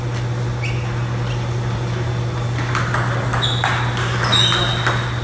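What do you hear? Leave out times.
Table tennis ball hits.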